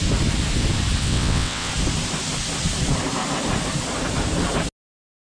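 Loud, steady rushing noise with no pitch to it, starting abruptly and cutting off suddenly about four and a half seconds in.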